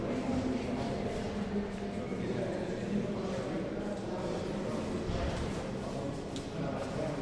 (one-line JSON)
{"title": "berlin, urban hospital - cafeteria", "date": "2010-01-11 13:40:00", "description": "berlin, urban-hospital (urbankrankenhaus), cafeteria, just a few people", "latitude": "52.49", "longitude": "13.41", "altitude": "38", "timezone": "Europe/Berlin"}